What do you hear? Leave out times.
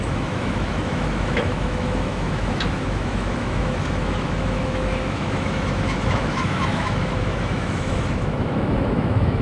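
Steady running of heavy construction machinery, chiefly the diesel engine of a truck-mounted drilling rig, with a few sharp metallic knocks.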